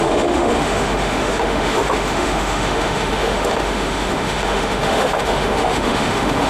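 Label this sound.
pigeon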